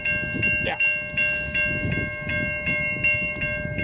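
Railway level-crossing warning bell ringing steadily, about three strikes a second, each strike ringing on over the next.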